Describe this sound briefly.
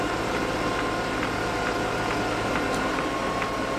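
Ropa Maus 5 sugar beet cleaning loader working at the pickup: the steady running of its engine and drives.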